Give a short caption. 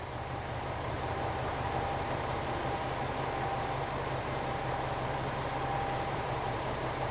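JR Shikoku 2000 series diesel railcar's engines idling while the train stands at the platform.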